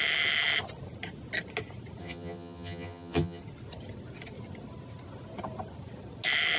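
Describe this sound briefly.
Electric Eel Wheel Nano 2.0 e-spinner motor and flyer running with a steady, fairly noisy whine.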